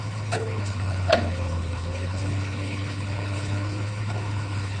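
A sheet-piling rig's diesel engine running steadily with a low hum. Two sharp knocks come about half a second and about one and a half seconds in.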